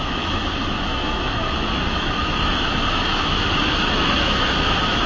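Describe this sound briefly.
Diesel-hauled passenger train climbing a grade, heard from an open-air car: a steady mix of locomotive engine drone and wheels on rails.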